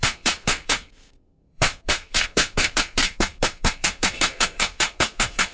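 Small hammer rapidly tapping a metal part of an Epson 1400-based printer chassis, bending it out of the way of the flat table: quick, even metallic strikes, about six a second, with a short break about a second in.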